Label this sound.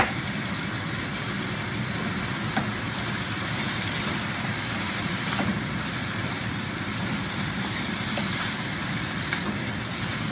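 frying food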